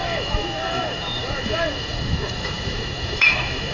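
A single sharp ping of a metal baseball bat striking the pitch a little over three seconds in, a line-drive base hit, over faint crowd chatter.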